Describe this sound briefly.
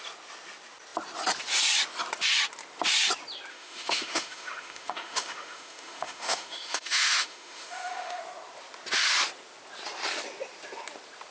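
Knife cutting a floured roll of dough into pieces on a wooden board. Sharp taps of the blade on the board come among short scraping, rustling strokes through the dough and flour.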